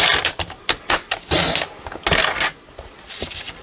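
Sliding-blade paper trimmer cutting strips of patterned paper: a few short scraping strokes of the blade carriage with sharp clicks in the first two and a half seconds, then quieter paper handling.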